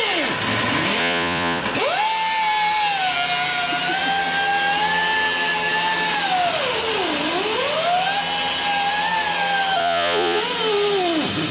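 Air-powered cut-off tool with an abrasive disc whining at high speed as it cuts through rusted exhaust bolts. The pitch drops sharply each time the disc bites into the steel, twice, and climbs back as it frees up.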